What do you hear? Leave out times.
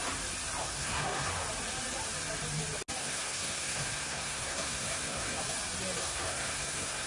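Compressed-air spray gun hissing steadily as it sprays glaze onto a ceramic toilet body, with two very brief breaks in the sound.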